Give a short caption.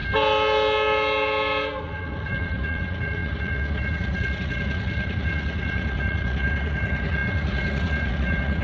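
Victorian Railways Y-class diesel locomotive sounding its horn.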